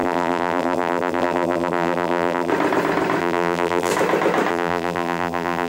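Electric stand fan running, a steady whirring hum with a fast, even flutter, along with other desk fans running. It grows a little quieter near the end.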